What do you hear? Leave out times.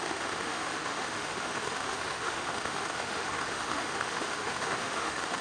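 Steady rain falling, an even hiss of many fine drops with no single loud event.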